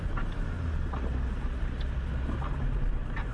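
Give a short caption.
Car cabin noise while driving on a wet street: a steady low rumble of engine and tyres on wet asphalt, with scattered faint clicks.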